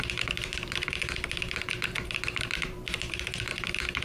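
Continuous fast typing on a Cycle 8 mechanical keyboard fitted with HMX Ice Cendol switches and GMK Lime keycaps on a polycarbonate plate with no foams and a split O-ring mount: a dense run of keystrokes with a short pause about three seconds in. The keystrokes are clacky on the upstroke, with a deeper bottom-out.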